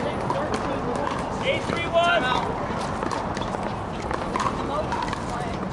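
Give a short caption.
Sharp pops of pickleball paddles hitting the plastic ball on the surrounding courts, scattered irregularly, over a steady murmur of voices.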